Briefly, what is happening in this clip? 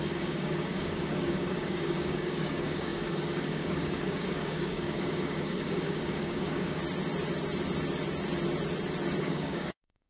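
Bench grinder running steadily while the steel blade of a spoon-carving hook knife is ground on its emery wheel.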